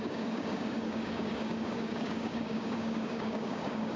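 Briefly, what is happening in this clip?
Freight cars of a long mixed freight train rolling steadily past at close range, steel wheels rumbling on the rails, with a steady low hum.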